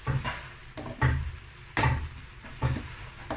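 Slotted metal spoon scraping and knocking against a kadai as cooked rice and vegetables are tossed together, a stroke about every half second to second, over a faint sizzle.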